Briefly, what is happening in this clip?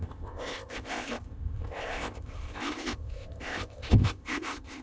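Shovel and hand scraper scraping muck off a concrete floor in repeated strokes.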